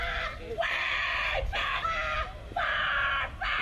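Young players' voices in three long, loud shouted cheers. Near the end comes one sharp crack of a softball bat hitting the ball.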